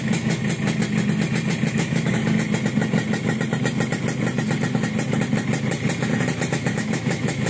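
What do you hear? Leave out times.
Suzuki Satria 120 single-cylinder two-stroke engine running through an aftermarket racing exhaust.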